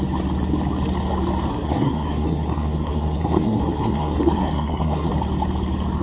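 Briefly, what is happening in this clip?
A steady, loud, low mechanical hum that runs unbroken, with a few faint clicks.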